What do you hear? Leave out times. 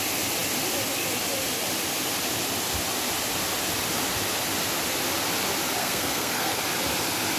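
Steady rushing noise of a large waterfall pouring down a rock face into its plunge pool, even throughout.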